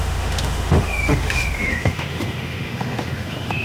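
A parked SUV's engine idling as a low rumble that drops away about two seconds in, with a single sharp click about a second in as the rear door is unlatched.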